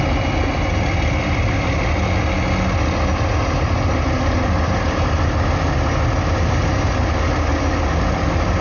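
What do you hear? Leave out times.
Engine of a river cargo barge running steadily, with a low, even pulse.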